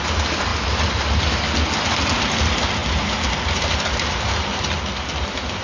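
Bachmann OO gauge model GWR Hall Class locomotive and coaches running on the track: a steady low motor hum with light clicks from the wheels on the rails as the train comes closer.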